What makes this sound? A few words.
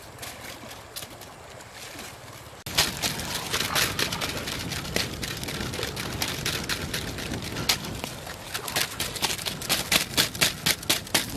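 fanning fire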